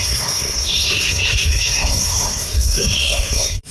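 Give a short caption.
Birds chirping and calling on and off.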